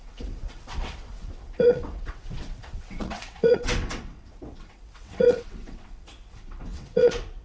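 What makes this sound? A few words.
heart monitor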